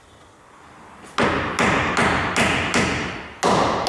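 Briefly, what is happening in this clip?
Hammer blows on metal at the bus's front end.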